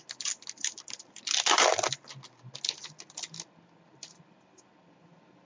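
A foil trading-card pack being crinkled and torn open: a quick run of crackles and clicks with one louder rip about one and a half seconds in, then a few light clicks of the cards being handled.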